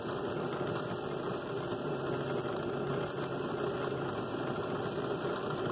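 Benchtop drill press running steadily with a sanding drum in its chuck, sanding the side of a wooden scroll-saw bowl. The hiss of sandpaper on the wood comes and goes as the bowl is moved against the drum.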